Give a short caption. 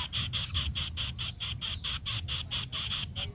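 Insects trilling in fast, even pulses over a steady high whine, an outdoor insect chorus.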